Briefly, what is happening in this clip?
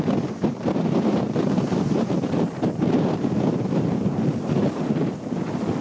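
Gale-force wind buffeting the microphone in uneven gusts, over storm waves breaking against the rock shelf and pier and washing across the rocks as foam.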